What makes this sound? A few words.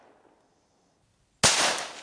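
rifle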